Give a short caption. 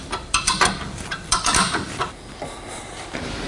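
Hand tools and small steel parts clinking and knocking during suspension hardware work: a scatter of sharp metallic clicks.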